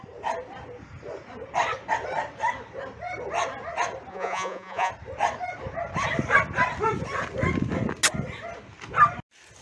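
Shelter dogs barking: a quick, irregular run of overlapping barks, with a sharp click about eight seconds in and a brief cut-off shortly before the end.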